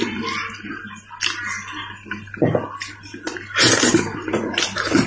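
A man biting into and chewing a fried piece of sheep tail, close up: wet, open-mouthed smacking in irregular bursts, a few of them louder past the middle.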